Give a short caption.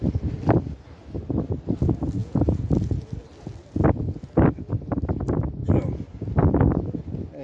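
Irregular bursts of rustling and handling noise, with wind buffeting the microphone.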